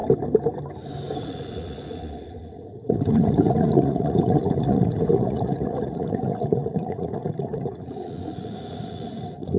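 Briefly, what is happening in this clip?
Scuba diver breathing through a regulator underwater.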